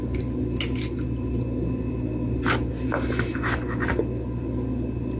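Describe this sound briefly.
Metal spoon clicking and tapping against a ceramic bowl as mango slices are pushed around on soft oatmeal, a handful of short sharp taps.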